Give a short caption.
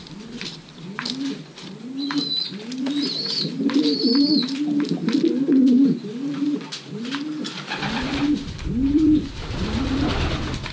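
Racing pigeons cooing.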